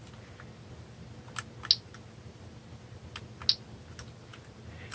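A few sharp plastic clicks from a Philips Nino handheld PC being handled and pressed, two of them coming in quick pairs, over quiet room tone.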